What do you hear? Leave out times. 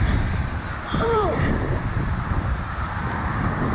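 Wind buffeting the microphone of a camera mounted on a Slingshot reverse-bungee ride capsule as it hangs and sways, a low rumble that swells and dips.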